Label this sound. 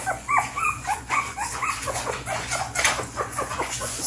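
puppy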